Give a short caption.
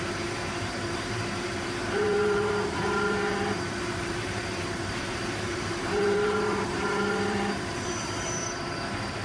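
Daewoo Puma 200MS CNC turn-mill center running under power: a steady mechanical whine made of several held tones.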